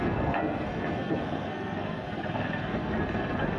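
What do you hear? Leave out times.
Engine of the machine lifting the truck body running steadily, with irregular metal knocks and clanks.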